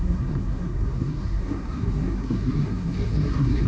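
Car engine and road noise heard from inside the cabin: a steady low hum and rumble as the car rolls slowly in third gear after a downshift from fourth.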